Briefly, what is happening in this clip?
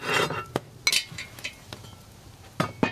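Kitchen clatter of pots, dishes and utensils clinking and knocking. It starts with a run of quick light clicks.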